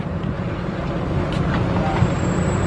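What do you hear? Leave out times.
Passenger train's steady low rumble, slowly growing louder.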